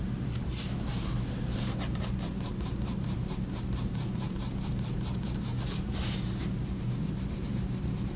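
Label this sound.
coloured pencil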